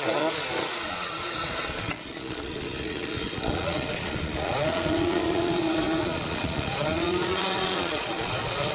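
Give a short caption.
Stihl MS 382 two-stroke chainsaw cutting through rain tree limbs. The engine runs loud and steady, and its pitch rises and falls over and over as the chain bites into the wood and frees again.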